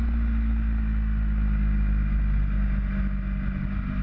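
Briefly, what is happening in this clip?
Ducati V-twin sport motorcycle engine at high revs, recorded onboard with wind rushing over the microphone.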